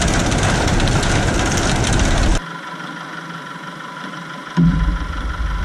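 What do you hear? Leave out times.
Forage wagon running loudly.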